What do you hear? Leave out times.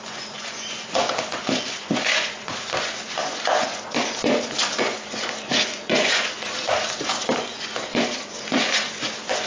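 Minced boiled-meat filling being kneaded and mixed by hand in a plastic bowl: irregular squishing and crumbling with soft knocks of the hand against the bowl.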